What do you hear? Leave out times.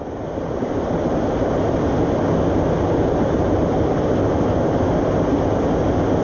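Steady rush of creek water pouring over a low concrete spillway.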